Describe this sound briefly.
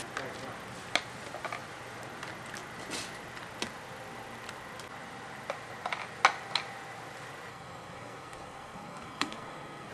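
Metal soup ladle clinking and knocking against the rim of a large metal soup pot in short, sharp, scattered strikes.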